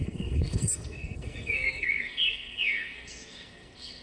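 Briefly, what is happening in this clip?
A metal barrel-bolt latch on a wooden gate slid and knocked open.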